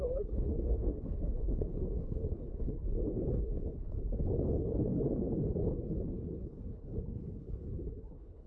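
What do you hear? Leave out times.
Steady rushing wind buffeting the microphone of a camera on a moving e-bike, a dense low rumble that holds throughout.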